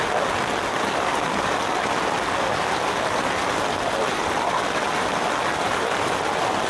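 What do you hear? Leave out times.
Heavy rain falling steadily: an even hiss of rain on the ground and surrounding surfaces, with scattered faint drop taps.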